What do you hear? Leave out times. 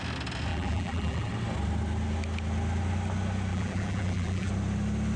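Chevy S10's engine running at low speed under load while it tows a heavy gooseneck trailer, with a couple of brief rattles.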